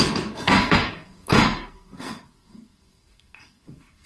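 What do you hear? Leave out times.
Steel clamps and square steel tubing knocking and clanking against a steel welding table as the clamps are set on the gate pickets.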